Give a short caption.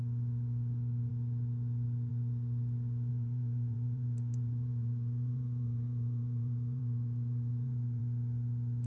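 Steady electrical hum at one fixed low pitch with fainter overtones, unchanging throughout.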